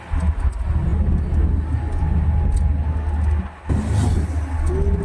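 Steady low rumble of a moving vehicle with wind buffeting the microphone, dipping briefly twice, with a faint whine bending in pitch near the end.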